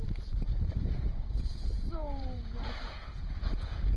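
Wind rumbling on the microphone over the low noise of the boat on the water. About two seconds in, a person gives a drawn-out falling "ooh", and a short held vocal tone sounds right at the start.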